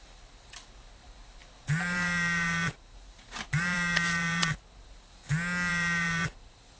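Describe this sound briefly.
Mobile phone buzzing with an incoming call.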